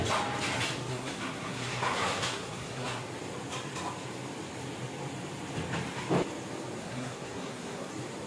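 A metal spoon scraping and knocking against a large pot as carrot halwa is stirred while it fries in desi ghee, over a steady hiss. Sharp scrapes come several times in the first half and once more at about six seconds.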